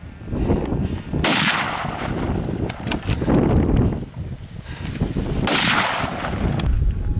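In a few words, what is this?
rifle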